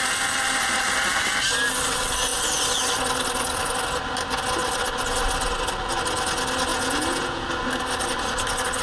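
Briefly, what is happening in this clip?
Electric angle grinder with a grinding disc grinding rust pitting off a steel hatchet head: a steady high motor whine over gritty hiss, its pitch wavering as the disc is pressed on and eased off.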